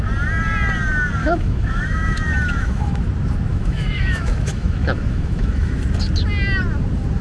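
Tabby tomcat meowing loudly, four drawn-out meows spaced about two seconds apart: the first two rise and fall in pitch, the last two slide downward. A steady low rumble runs underneath.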